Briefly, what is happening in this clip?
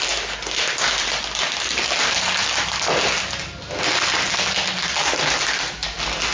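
Plastic Nimm2 Soft sweet bag crinkling as it is handled and pulled open by hand: an irregular stream of sharp crackles and rustles.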